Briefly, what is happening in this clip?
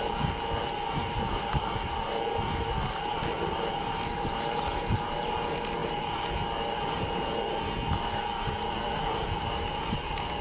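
Mountain bike rolling on a paved lane, heard through an action camera's microphone: uneven wind and tyre rumble, with a steady high whine on top.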